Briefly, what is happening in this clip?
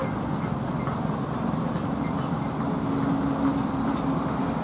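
Outdoor background noise: a steady low rumble, with a faint, rapid, high-pitched pulsing that stops and starts a few times.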